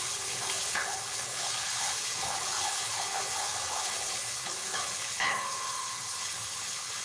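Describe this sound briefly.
Ginger-garlic paste frying in oil with fried onions in a nonstick wok, sizzling as it is cooked until lightly browned.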